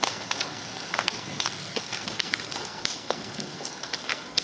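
A group of road cyclists setting off and riding past, with a steady rushing noise and many sharp, irregular clicks of shoe cleats snapping into pedals and gears shifting.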